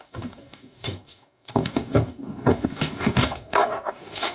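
Books and a spiral-bound notebook being handled and set down on a desk: a few soft taps, then a busy run of knocks, taps and rustles from a couple of seconds in.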